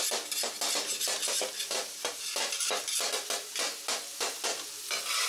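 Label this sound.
frying meat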